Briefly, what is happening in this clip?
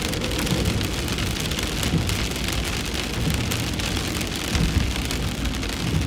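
Rain pattering steadily on a car's roof and windscreen, heard from inside the cabin, with a low rumble underneath.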